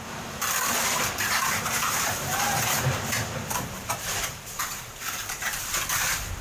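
A hand trowel scraping across wet cement, smoothing a concrete cabinet top in irregular strokes that begin about half a second in.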